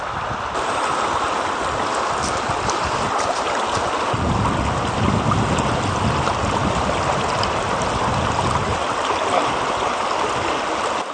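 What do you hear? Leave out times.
Rushing river water over rocks.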